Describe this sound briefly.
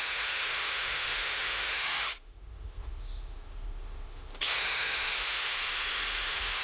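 Cordless drill boring holes into a wooden log.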